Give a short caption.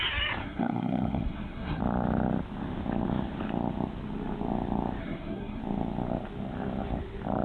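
Calico kitten purring close by, the purr rising and falling in uneven waves.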